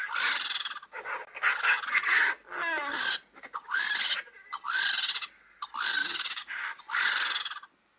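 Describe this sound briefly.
Wild animal calls.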